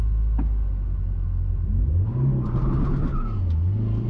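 Car engine heard from inside the cabin, idling at the drag-race start line, then revving up as the car launches about two seconds in. The pitch climbs, drops briefly at a gear change and climbs again under full acceleration.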